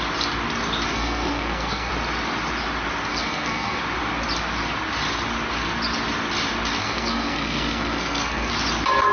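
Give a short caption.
Water spraying from a hand-held shower head onto hair and running into a salon backwash basin: a steady hiss with small drips.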